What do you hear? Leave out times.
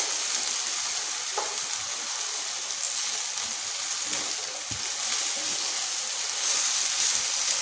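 Diced raw potatoes sizzling in hot oil in a frying pan, a steady hiss, with a spatula stirring and tapping against the pan a few times.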